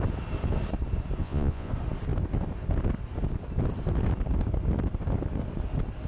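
Wind buffeting the microphone of a camera on a mountain bike ridden at speed, an uneven gusty rush.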